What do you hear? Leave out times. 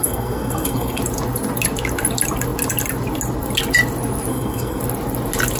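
Pork-bone broth simmering gently in a pot, small bubbles popping now and then in an irregular pattern over a low steady hum.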